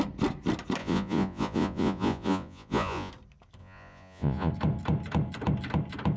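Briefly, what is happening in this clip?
Impact wrench hammering on a bolt of a truck's rear sway bar mounting, in two bursts of rapid blows.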